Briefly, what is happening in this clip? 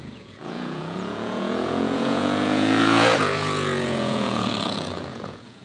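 2022 Yamaha R7's 689 cc parallel-twin through a Leo Vince full exhaust system, accelerating hard and passing close by several times. The engine pitch climbs under throttle and drops as the bike goes past.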